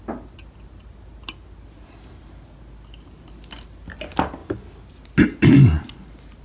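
Small handling noises of tools and parts at a workbench: a few faint clicks, then a run of sharper clicks and scrapes from about three and a half seconds in, and the loudest sound, a short rough thump and rustle, about five seconds in.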